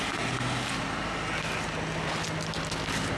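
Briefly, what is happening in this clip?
A vehicle engine running steadily with a low hum, with a few faint clicks over it.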